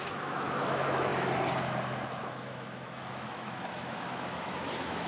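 A motor vehicle passing by with a steady engine hum. The noise swells to its loudest about one and a half seconds in and then fades.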